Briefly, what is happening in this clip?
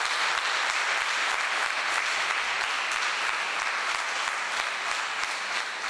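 Audience applauding: dense clapping that starts suddenly.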